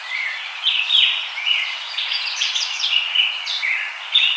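Small birds chirping: many short, quick whistled notes, several a second and overlapping, over a steady faint outdoor hiss.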